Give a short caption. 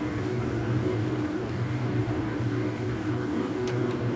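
Steady mechanical hum of a fan or appliance motor.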